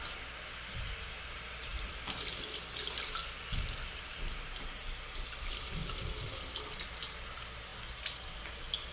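Bathroom sink faucet running in a steady stream, the water splashing through a doll's long hair into the basin as it is rinsed wet. A few soft low bumps from handling come through.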